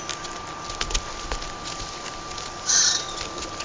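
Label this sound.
campfire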